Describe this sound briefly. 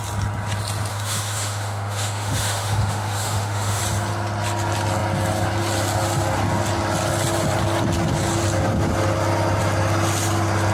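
Self-propelled crop sprayer (Pla Map II 3500) driving past while spraying.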